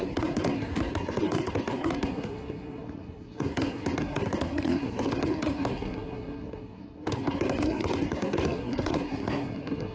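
Fireworks going off: dense, rapid crackling bangs in three bursts, each starting suddenly and fading away.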